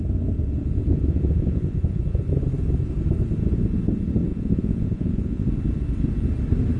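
Falcon 9 rocket's first-stage engines in powered ascent, heard from the ground as a steady low rumble with scattered crackles.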